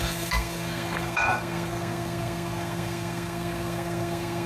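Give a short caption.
Blue crabs and sauce sizzling in a wok.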